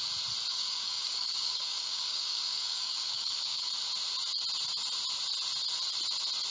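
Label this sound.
ghost box static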